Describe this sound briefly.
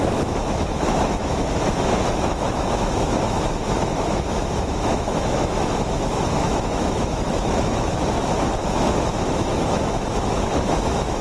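Steady wind rushing over the microphone, mixed with road noise, from travelling at highway speed.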